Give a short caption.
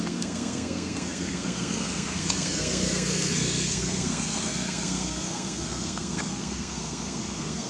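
Passing road traffic.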